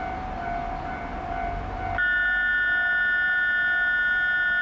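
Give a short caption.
Electric train running with a rumble and a steady hum.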